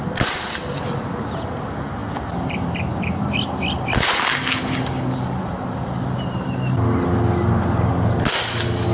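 Three shots from a Winchester 800X spring-piston pellet rifle, about four seconds apart, each a single sharp pop. The first and last are fired normally; the middle one is dieseling, a dab of mentholatum behind the pellet igniting, and is trailed by a couple of smaller cracks.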